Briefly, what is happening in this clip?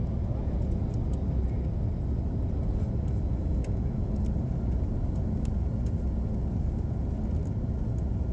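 Steady low rumble inside the cabin of an Airbus A330 airliner taxiing: jet engines at low thrust and the rolling of the gear, with no spool-up to takeoff power.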